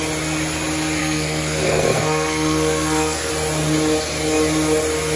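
Electric orbital sander with a rectangular pad running steadily as it scuff-sands a primed cabinet door between coats. Its hum rises and falls a little as it is moved across the panel, with a brief rougher patch about two seconds in.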